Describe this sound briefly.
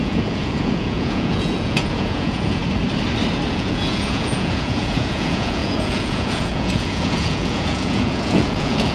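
Covered hopper cars of a freight train rolling past close by: a steady rumble of steel wheels on rail with scattered clicks and clanks.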